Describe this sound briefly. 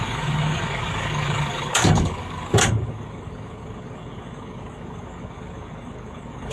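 Vehicle engine running with road noise, heard from inside the cab while driving slowly.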